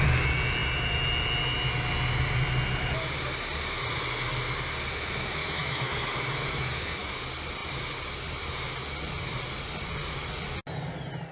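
Electric hand mixer running at high speed, its beaters whipping instant coffee, sugar and ice water into foam. The motor whine rises as it starts, breaks off for an instant near the end, then winds down.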